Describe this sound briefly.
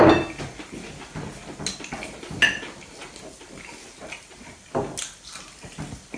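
A man eating fried chicken wings with his hands: scattered wet mouth and chewing sounds, with bones and wings clicking and knocking on a ceramic plate.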